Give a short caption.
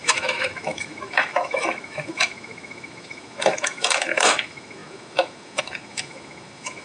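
Light scattered clicks and taps of a hobby knife and fingers working against a clear plastic blister tray as the rubber bands holding the action figures in place are cut.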